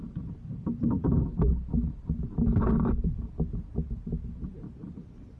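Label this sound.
kayak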